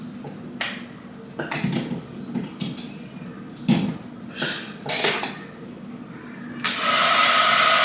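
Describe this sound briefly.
A few scattered clicks and knocks of the blow dryer being handled.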